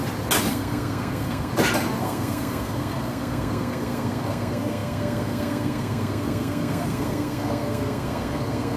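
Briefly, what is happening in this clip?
Steady hum of kitchen machinery with scattered knocks and clatters from off-camera handling.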